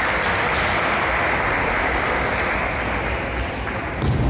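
Spectators applauding in a large hall, the clapping thinning out near the end, where a low thump sounds.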